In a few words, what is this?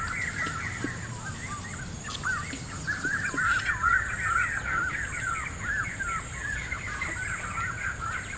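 birds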